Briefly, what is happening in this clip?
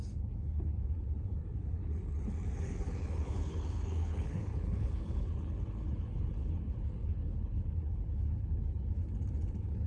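Car driving on city streets: a steady low rumble of road and engine noise.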